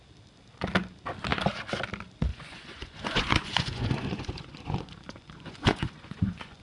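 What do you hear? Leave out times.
Paper and plastic packaging handled by hand: irregular crinkling and rustling of a padded mailer and blister-pack cards, with a few sharp clicks along the way.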